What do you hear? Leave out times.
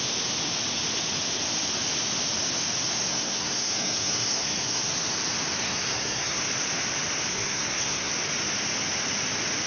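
Waterfall cascading over rocks: a loud, steady rush of falling water.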